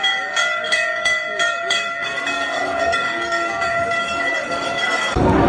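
Metal bells rung rapidly in celebration, about three strikes a second over a sustained ringing tone. The striking stops about two seconds in while the ringing carries on, and near the end it gives way to crowd chatter.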